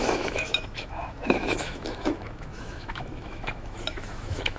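Close-up eating sounds: biting into and chewing a mouthful of fatty beef slices coated in sesame paste, wet and irregular, with a few small sharp clicks.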